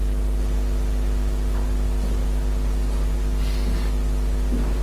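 Steady low electrical mains hum with a ladder of overtones over a hiss. About four seconds in there is a faint rustle of movement.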